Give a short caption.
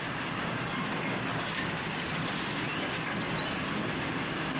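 Class 08 diesel shunter D3586 (08471), its English Electric six-cylinder diesel engine running steadily and getting louder as the locomotive draws near.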